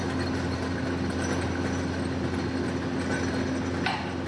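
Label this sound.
drill press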